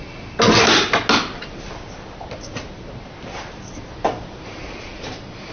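Bolt of a Mauser bolt-action rifle being worked to chamber a round: a sliding metallic rasp about half a second in, followed by a sharp click as the bolt locks down. A few faint small clicks follow a few seconds later.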